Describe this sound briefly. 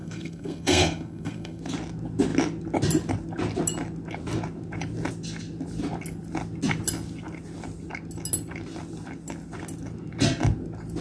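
A child chewing food close to the microphone, with irregular sharp clinks and taps of stainless-steel chopsticks and tableware; a few of the clinks stand out loudly.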